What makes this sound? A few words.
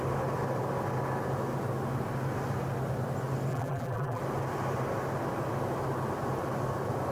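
background noise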